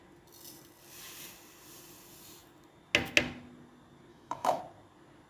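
Granulated sugar poured into a glass mixing bowl with a soft hiss lasting about two seconds, followed by two pairs of sharp clinks on the glass bowl, the first pair leaving a brief ring.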